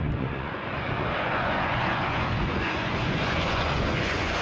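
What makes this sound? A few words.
jet airliner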